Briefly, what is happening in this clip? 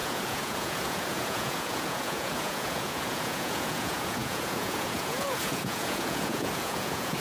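Whitewater rapids rushing steadily over and between river boulders, a constant loud wash of water.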